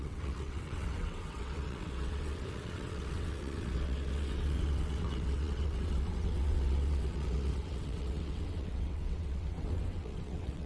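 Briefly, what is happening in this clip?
Trucks and cars driving off a ferry's ramp onto the dock, engines running in a steady low rumble.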